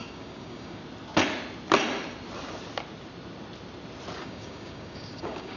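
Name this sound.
kitchenware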